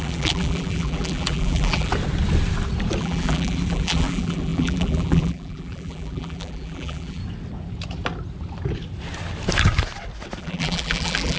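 Steady low hum of a boat's electric trolling motor, which cuts off about five seconds in. A few sharp clicks come from handling the baitcasting rod and reel.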